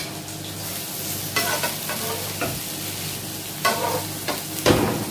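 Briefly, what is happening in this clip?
Potato pancakes sizzling in hot vegetable oil in a non-stick frying pan, a steady hiss.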